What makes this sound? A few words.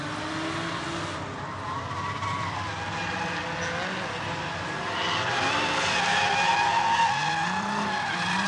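car engine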